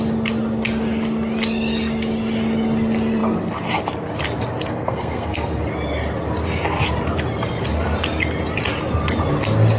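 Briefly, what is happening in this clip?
Close-up eating sounds: fried chicken being pulled apart and chewed, heard as many sharp clicks.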